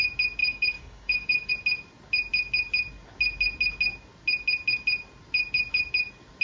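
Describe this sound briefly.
DJI Inspire 1 remote controller beeping while its firmware update installs.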